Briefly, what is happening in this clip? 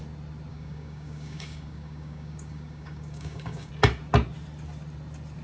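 A deck of cards being shuffled by hand.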